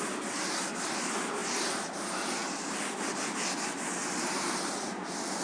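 A duster wiping chalk off a chalkboard in steady back-and-forth strokes, making a continuous rubbing sound.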